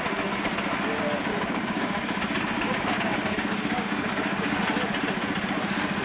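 Small ride-on miniature traction engine running steadily as it is driven along, a continuous mechanical engine sound.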